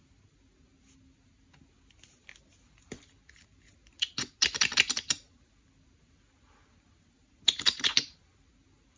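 Slime being worked by hand, giving sticky clicks and pops: two spells of rapid crackling, about four seconds in and again near eight seconds, with a few single clicks between.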